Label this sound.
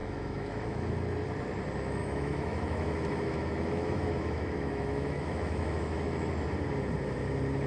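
bus engine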